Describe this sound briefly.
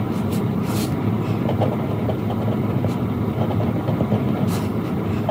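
Pen scratching on paper in brief strokes while writing on a calendar sheet, over a steady low hum of room noise.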